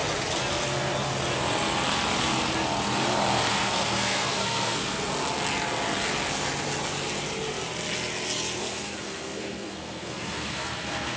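Off-road race truck engine running hard at high revs, loud and continuous.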